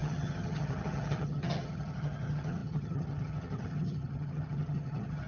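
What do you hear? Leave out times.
Wood-Mizer LT40 sawmill's air-cooled engine running steadily.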